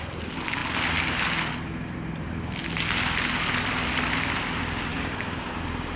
Skwer 1 Dywizji Pancernej WP, Warszawa, Pologne - Multimedialne Park Fontann (c)
Multimedialne Park Fontann (c), Warszawa
Poland, 17 August